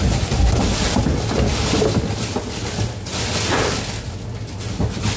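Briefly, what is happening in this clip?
Handling noise from placing foil-wrapped chocolates on a metal serving tray covered in cellophane: irregular taps, knocks and crinkling of the plastic wrap, with a steady low room hum underneath.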